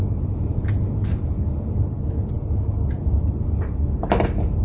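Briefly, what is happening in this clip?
Light clicks and taps of metal tweezers and small tools being handled at a silicone repair mat, a handful of them scattered through.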